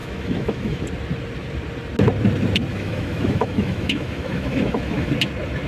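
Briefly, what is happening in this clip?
Car cabin while driving on a wet road in heavy rain: steady road and engine noise with tyres on wet asphalt, and scattered sharp ticks against the windshield.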